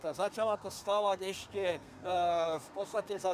Unedited recording of a talk about local neighbourhood.
13 June 2014, 19:58